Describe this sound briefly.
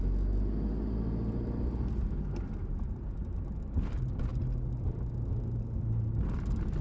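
Camper van driving slowly at low revs: engine and road rumble as it rolls up the steel loading ramp onto a car ferry's vehicle deck.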